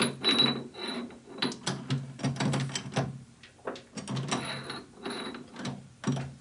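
Metal-on-metal handling at a lathe chuck as a steel workpiece is turned around and refitted in the jaws. A run of clicks, knocks and short scrapes thins out near the end, over a faint steady hum.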